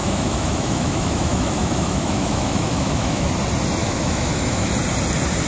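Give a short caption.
Muddy floodwater rushing steadily down a stepped concrete spillway and churning into foam below it.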